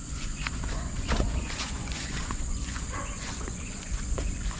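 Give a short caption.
Outdoor ambience of someone walking through grass, with scattered light footsteps and low wind rumble on the microphone over a steady high-pitched drone.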